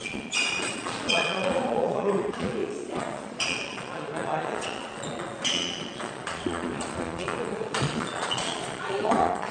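Table tennis rally: the ball being struck by rubber paddles and bouncing on the table, a run of sharp pinging clicks about one or two a second.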